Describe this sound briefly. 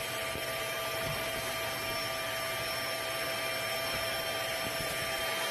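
Ender 3 Pro 3D printer's cooling fans running steadily, a quiet whir with a faint hum, as the hot end cools down after a print.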